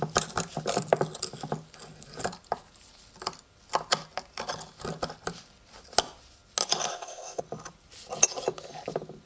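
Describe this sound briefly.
Hammer blows on a steel punch set in the pivot of a rusty switchblade lying on an anvil.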